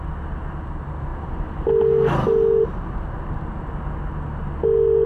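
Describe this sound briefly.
Car cabin noise from engine and tyres.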